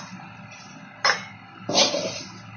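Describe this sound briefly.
Metal spoon scraping and clinking against a steel pan while stir-fried raw-banana poriyal is scooped into a stainless-steel lunch box.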